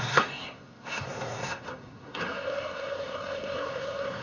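Brother P-Touch PT-E550W handheld label printer printing a label: two short whirs, then its tape-feed mechanism runs with a steady whir from about halfway through.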